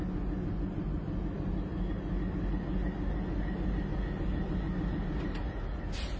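Alco diesel locomotive engine running steadily, a low drone heard inside the cab. A short, loud hiss cuts in about five and a half seconds in and lasts under a second.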